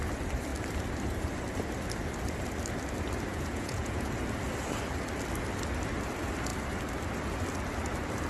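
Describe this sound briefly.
Steady rain falling.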